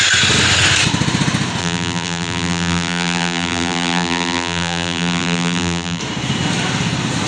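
Small motorcycle engine running at low speed close by: a steady, rapid low putter, loudest in the first second.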